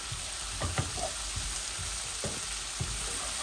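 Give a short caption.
Sliced peppers, onion and sweet corn sizzling in a non-stick wok over a gas flame, a steady frying hiss.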